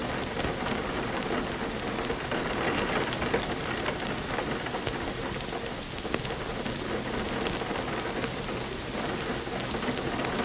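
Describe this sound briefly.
Steady rain pattering on a window pane.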